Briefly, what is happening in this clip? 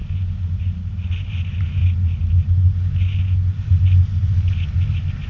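Steady low rumble of a vehicle moving along a wet road, picked up by a mounted action camera.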